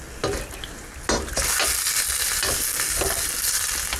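Pork belly pieces sizzling in a stainless steel frying pan on a gas hob while a spatula stirs and scrapes them against the pan. A sharp knock about a second in, after which the sizzle gets much louder, with more knocks and scrapes as the stirring goes on.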